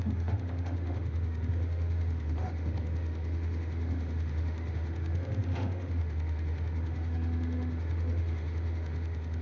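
Matador ME220 excavator's diesel engine running steadily under load as the bucket digs soil, a deep constant drone with higher hydraulic tones rising in and out as the boom and bucket move. There are a few sharp knocks, around a quarter and half way in and again near the end.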